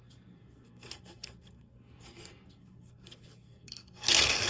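Round file rasping across a chainsaw chain's cutter in one light stroke near the end, the file cutting smoothly without grabbing. Before it come faint small scrapes and ticks of file and chain over a low steady hum.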